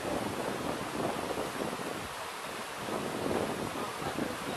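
Wind buffeting the microphone: a gusty, rushing rumble with no clear pitch.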